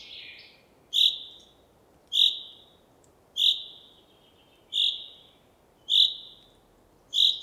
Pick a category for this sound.
Sound effects > Animals